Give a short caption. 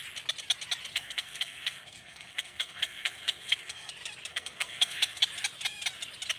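Nestlings begging at the nest.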